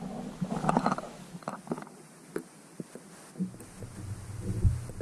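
Muffled underwater handling noise from a GoPro hanging on a rope in well water: scattered soft knocks and clicks, then a low rumbling from about four seconds in that swells near the end.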